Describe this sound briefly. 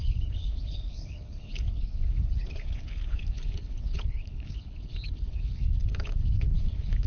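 Small birds chirping over a low rumble on the microphone, with water splashing and clicking as a hand stirs a basin of fish fry.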